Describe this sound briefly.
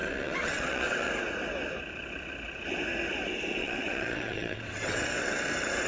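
Electric motor and gear drivetrain of a scale RC crawler truck whining as it crawls over a dirt bank towing a trailer, the whine going up and down in a few surges with the throttle.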